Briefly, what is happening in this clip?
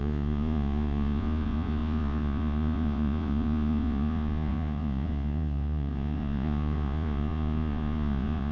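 Side-by-side UTV engine running at trail speed.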